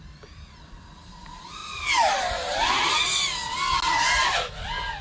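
FPV freestyle quadcopter's motors whining, faint at first, then loud from about one and a half seconds in, the pitch swooping down and up as the throttle changes through a split-S turn, before fading near the end.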